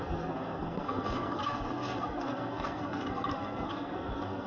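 Mustard seeds spluttering in hot oil in a kadai: a steady sizzle with a scatter of sharp pops, thickest between about a half and three and a half seconds in, while a wooden spatula stirs the pan.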